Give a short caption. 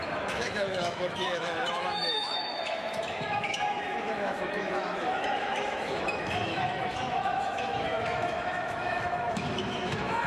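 A handball bouncing on an indoor hall floor in play, with sharp knocks and players' and spectators' voices echoing in the large hall.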